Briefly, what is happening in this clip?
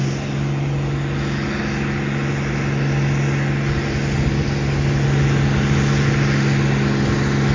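A John Deere farm tractor's diesel engine pulls hard under load, dragging a weight-transfer sled.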